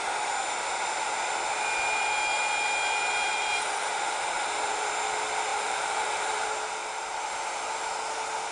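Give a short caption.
Handheld router running at full speed.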